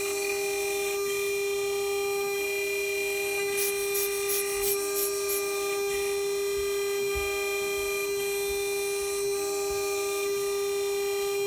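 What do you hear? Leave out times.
Small electric rotary grinder grinding down an iPhone 7 logic board: a steady, even motor whine, with three short bursts of high scratching as the bit bites into the board.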